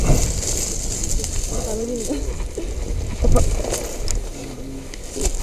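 Wind rumbling on a body-worn camera's microphone as a rope jumper swings on the rope, with faint distant voices and a few sharp clicks, the loudest about three and a half seconds in.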